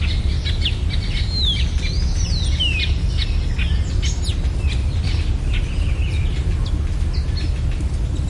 Birds Zárate, Argentiana
Field recording, was done with Zoom H6. You can hear beautiful nature far away from the city.
Birds, Peaceful, Field-recording, Environment, Forest, Nature